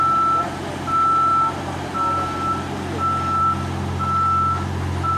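JLG boom lift's warning beeper sounding a steady single-tone beep about once a second, about seven beeps, over the lift's engine running steadily. The beeper signals that the machine is moving.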